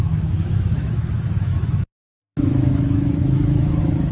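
Steady low hum of a running engine, broken by a half-second of dead silence about one and a half seconds in. After the break a higher steady tone rides over it.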